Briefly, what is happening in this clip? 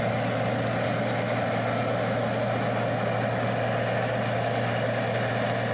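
Gleaner R60 combine's diesel engine running steadily, a constant low hum with no change in speed.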